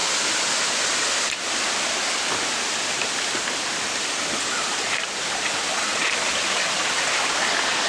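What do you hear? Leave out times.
Steady rush of falling water from a waterfall and its rocky stream, with scattered short clicks and knocks.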